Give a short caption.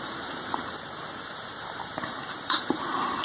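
Mostly quiet room tone.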